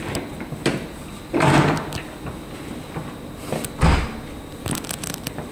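Two knocks of doors being handled, about two and a half seconds apart: the first is the louder, and the second is a dull, heavy thump as a cupboard door is opened. A few faint clicks follow.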